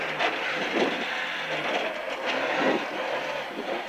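Ford Escort Mk2 rally car's Pinto four-cylinder engine heard from inside the cabin, running low and uneven under road noise as the car slows for a tight hairpin.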